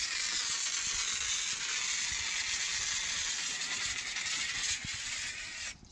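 Fire extinguisher discharging in a steady, loud hiss, spraying out a fire started by a smoke grenade; the hiss cuts off abruptly about five and a half seconds in and is followed by a single thump.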